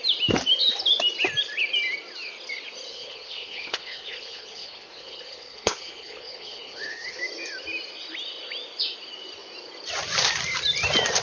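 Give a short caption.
Small birds chirping over and over in dense tropical bush, over a steady high insect tone.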